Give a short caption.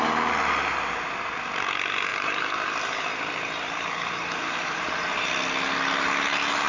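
Mercedes-Benz 710 light truck's diesel engine pulling away and driving past.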